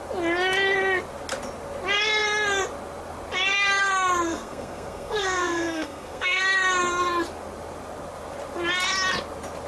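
Siamese kitten meowing six times in a row, drawn-out meows of about a second each, the last one shorter.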